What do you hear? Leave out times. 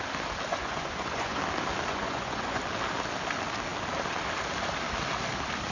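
Steady rain falling on a wet, flooded street: an even, constant hiss.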